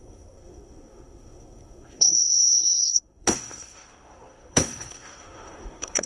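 A dog whistle blown once, a loud steady high note for about a second, then two shotgun shots just over a second apart at a flushed corncrake.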